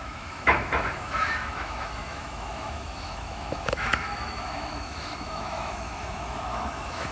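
Steam locomotive rolling slowly past with its passenger coaches: a steady rumble and hiss, with a few sharp metallic clanks about a second in and again around four seconds in.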